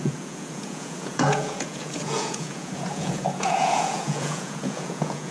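One sharp crack about a second in from the bottom bracket area of a YT Capra as its TRSr carbon crankset is turned, the creak that comes just before the pedals reach horizontal and that persists after the PF30 bottom bracket was changed; its cause, bottom bracket or crankset, is not yet found. A few quieter clicks and scrapes follow as the foot comes off the pedal.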